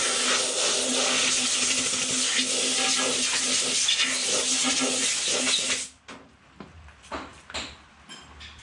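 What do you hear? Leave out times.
Aerosol brake cleaner spraying.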